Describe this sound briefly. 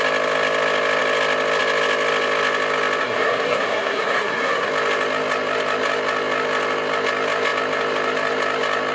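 Milling machine running with an end mill cutting steel: a steady machine whine under the rasping noise of the cutter taking chips.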